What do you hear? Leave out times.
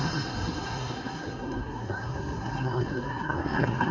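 Underwater scuba sound through a camera housing: bubbling and gurgling from a diver's regulator.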